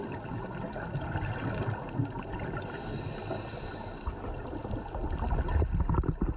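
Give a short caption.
Scuba diver breathing through a regulator underwater.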